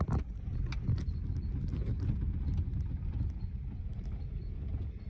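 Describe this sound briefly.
Heard from inside the car's cabin, a car driving on a rough rural road.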